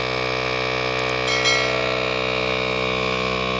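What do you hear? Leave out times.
ARB CKMA12 12-volt on-board air compressor running to inflate a tire through a coiled airline.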